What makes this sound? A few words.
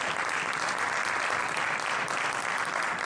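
applause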